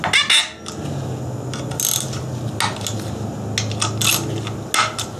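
Ratchet and socket clicking and clinking in short irregular spurts while valve cover bolts are hand-tightened on a Subaru boxer engine, kept only snug at about 5 foot-pounds because the fasteners break easily.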